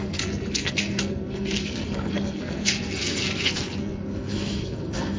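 Paper spec sheets and fabric print samples being handled and shifted by hand close to the microphone, giving scattered short rustles and clicks over a steady low hum.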